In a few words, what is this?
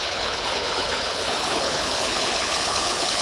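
model steam train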